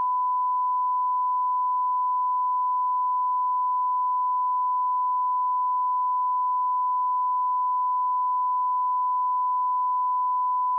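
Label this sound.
test tone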